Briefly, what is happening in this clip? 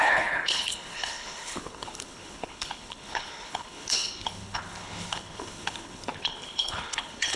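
Two people eating mianpi noodles with chopsticks: chewing, with many small scattered clicks of chopsticks and plates.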